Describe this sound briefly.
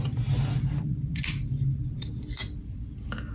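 Sharp By Design Mini Tempest frame-lock folding knives being flicked open and snapped shut by hand.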